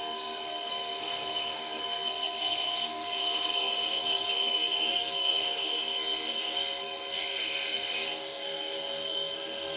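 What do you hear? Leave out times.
DM-36-D dynamotor running on a 12-volt supply with a steady whine of several fixed tones. A cotton swab held against the spinning commutator to clean it adds a scratchy hiss.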